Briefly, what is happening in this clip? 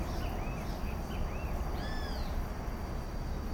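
Tropical forest ambience.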